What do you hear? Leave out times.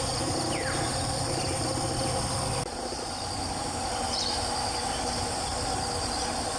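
Insects droning steadily.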